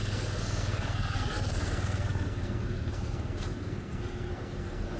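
Motor vehicle passing close by on a city street, its engine growing louder for a couple of seconds and then fading, over steady traffic noise.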